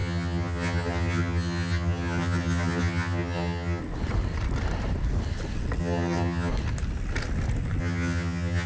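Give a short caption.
Mountain bike riding dirt singletrack: wind buffeting the microphone over the tyres rolling on dirt, with many scattered clicks and rattles from the bike over the rough ground.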